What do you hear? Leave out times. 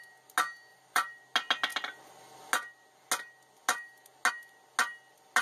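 Straight-peen hammer striking hot steel held in tongs on an anvil.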